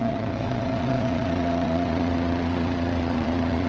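An engine running at a steady, unchanging speed, a constant hum with no revving.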